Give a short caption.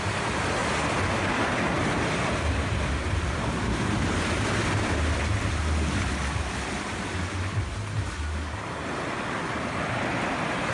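Surf washing onto a beach.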